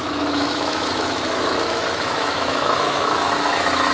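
Motor-driven maintenance machinery running steadily, a continuous engine-like hum that grows a little louder toward the end.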